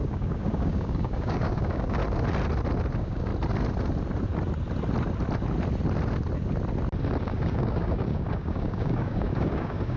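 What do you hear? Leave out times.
Wind buffeting the microphone of a camera on a moving motorcycle: a loud, steady rushing noise, heaviest in the low end, that covers any engine or road sound.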